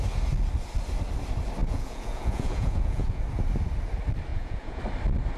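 Steam-hauled train running along the track, heard from on board: a loud, steady rumble of the carriage on the rails with wind buffeting the microphone.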